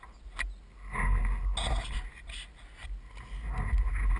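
Wind gusting on the camera microphone as a low rumble that rises and falls twice, with two sharp clicks, one under a second in and one near the end.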